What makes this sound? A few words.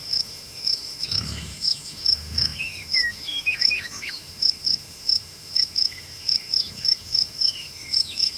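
cricket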